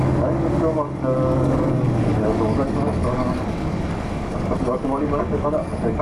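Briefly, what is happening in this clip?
1992 Nissan Diesel U-UA440LSN city bus heard from inside the cabin while driving.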